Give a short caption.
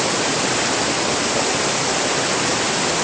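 Whitewater of a rocky stream and waterfall rushing over boulders: a loud, steady, even rush with no breaks.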